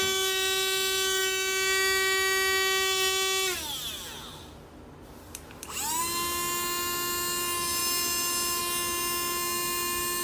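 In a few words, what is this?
portable blender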